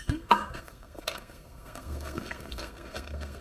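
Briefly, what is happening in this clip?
Light clinks and knocks of hard objects.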